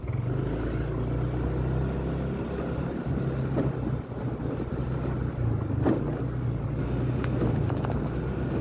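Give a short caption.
Small motorcycle engine running at low riding speed, with wind buffeting the microphone.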